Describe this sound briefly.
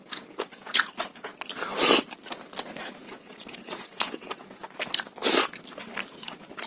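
Close-miked eating sounds of a man chewing and biting soy-sauce-braised chicken thigh with rice, with irregular crunches and clicks throughout.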